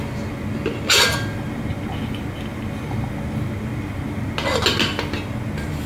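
Titanium pot and its metal lid clinking together as they are handled: one sharp, ringing clink about a second in, then a quick cluster of lighter clinks around five seconds in.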